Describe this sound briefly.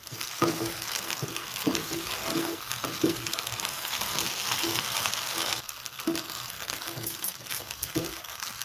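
Paneer cubes, masala and fresh curry leaves sizzling in hot fat in a nonstick frying pan while a spatula stirs and scrapes, knocking against the pan again and again.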